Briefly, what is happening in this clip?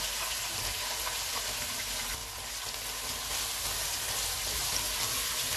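Sliced onions sizzling as they fry in hot oil in a nonstick pot, stirred with a plastic spatula.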